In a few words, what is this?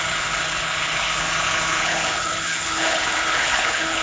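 router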